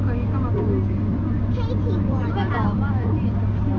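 People talking over the steady low hum of a moving electric train, heard inside the driver's cab.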